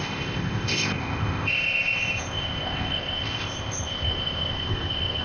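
Road traffic rumbling, with a single high, steady squeal held for about four seconds from about one and a half seconds in.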